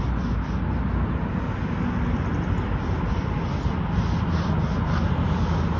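Pen scratching in short strokes on sketchbook paper during ink drawing, over a steady low background rumble.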